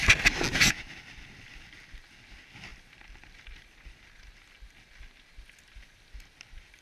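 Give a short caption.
Bicycle on winter tyres rolling over packed snow, with a steady hiss of tyre noise and low rumbling wind on the microphone.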